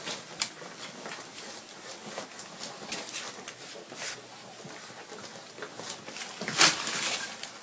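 Akita puppies scuffling on a sheet-covered box floor: scattered soft scratches and taps of paws and bodies on the bedding, with a louder rustle a little after six and a half seconds in.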